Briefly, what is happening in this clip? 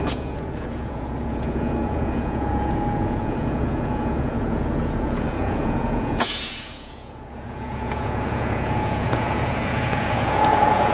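Heavy-duty tow truck's diesel engine running steadily with a constant whine over its low hum.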